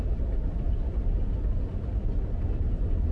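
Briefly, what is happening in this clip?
Escalator running: a steady low rumble from the moving steps and drive machinery, heard from on board while riding down it, starting abruptly as the steps are boarded.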